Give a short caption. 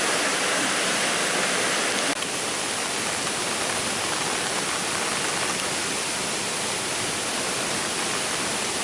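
Loud, steady rushing of a river in flood after heavy rain, a muddy torrent.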